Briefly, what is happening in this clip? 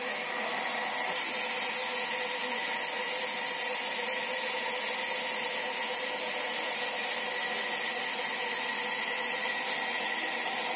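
Sawmill saw running steadily: a loud, unchanging machine hum with even hiss over it, holding the same pitch throughout.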